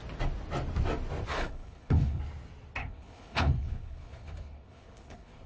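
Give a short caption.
Wooden boards and branch perches being shifted and knocked against a 2x4 frame, with a few sharp knocks.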